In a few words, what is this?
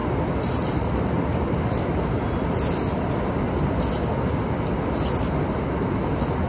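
insect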